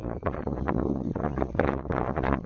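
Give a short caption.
Wind buffeting the microphone, a loud rumble that swells in gusts, with frequent short crackles over it.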